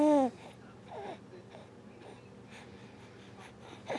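A baby cooing: one loud coo that rises and falls in pitch at the start, a softer one about a second in, and a short one near the end.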